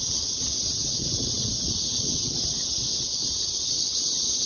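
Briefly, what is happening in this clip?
Wind buffeting a phone's microphone in irregular low gusts, over a steady high hiss of wind through the trees.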